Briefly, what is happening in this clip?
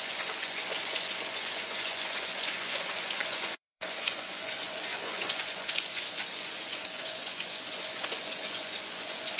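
Pork spare ribs deep-frying in a pan of hot oil: a steady, dense sizzle full of small pops and crackles, with a metal spatula stirring through the oil now and then.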